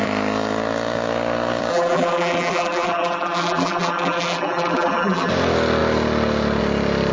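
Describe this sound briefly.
Speedway motorcycle engine running hard as the bike laps on wet ice.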